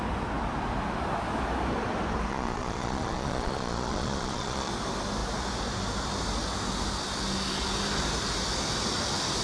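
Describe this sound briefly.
Steady city road traffic: vehicles running along a street, a continuous rumble with tyre and engine noise.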